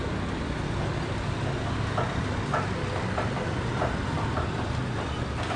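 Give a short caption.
Airbus A320 jet engines at climb power after takeoff, heard from the ground as a steady low rumble.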